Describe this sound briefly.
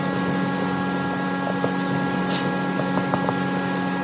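Steady machine hum in a workshop, with faint scraping and ticks as a wooden spatula works glue on a board.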